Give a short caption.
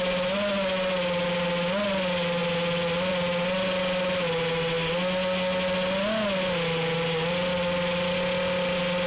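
FPV racing quadcopter's motors and propellers, heard from on board, running at a steady pitch with several brief rises as the throttle is blipped.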